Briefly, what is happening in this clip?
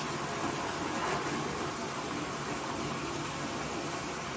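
Bathtub tap running, a steady rush of water pouring out.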